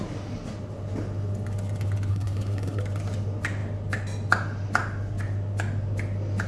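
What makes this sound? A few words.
fingers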